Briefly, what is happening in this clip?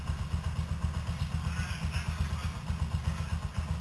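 Yamaha Gladiator SS 125's single-cylinder four-stroke engine idling steadily, a low even putter.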